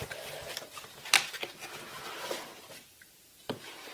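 Cardboard box being handled and moved on a tabletop: rustling and scraping with a few sharp taps, the loudest about one and a half seconds in. It goes quiet after about three seconds, with one more tap near the end.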